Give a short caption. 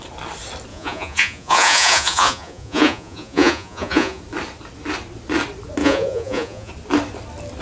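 Close-miked eating.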